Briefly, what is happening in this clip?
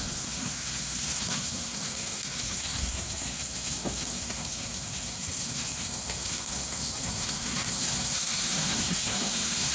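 Beef fat sizzling and hissing as a tomahawk steak cooks over the burners of a propane gas grill, with a steady low rumble of flames underneath.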